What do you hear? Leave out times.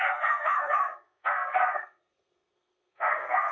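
Dog barking over and over, many barks in quick runs with short pauses between them, heard through a video doorbell's microphone.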